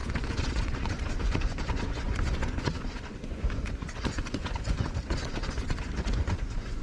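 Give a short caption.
Riding noise from a mountain bike descending a dirt trail: wind buffets the action camera's microphone while the tyres rumble and the bike rattles and knocks over rough ground, with many short bumps throughout.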